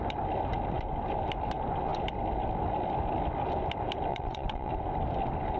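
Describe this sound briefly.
A bicycle being ridden along a path, picked up by a GoPro action camera: a steady, loud rumble of wind and tyre vibration, with frequent small clicks and rattles.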